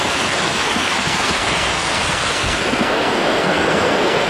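A dense mass of farmed catfish thrashing and splashing at the pond surface in a feeding frenzy: a loud, steady churning of water.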